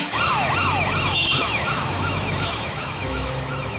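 Police car siren in a fast yelp, its pitch rising and falling about three times a second and fading away after a couple of seconds, over the low rumble of a moving car.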